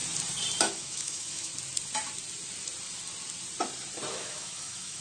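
Clam meat sizzling as it fries in oil in a pan: a steady hiss with a few short sharp clicks, the loudest about a second in and another near four seconds.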